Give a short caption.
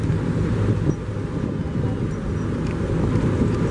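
Wind rushing over the microphone on the open deck of a moving ferry, over the steady low drone of the ferry's engines.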